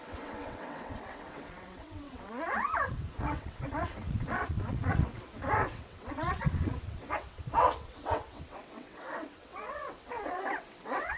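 Newborn puppy squealing and whimpering: a string of high-pitched squeals that rise and fall, coming one or two a second from about two and a half seconds in.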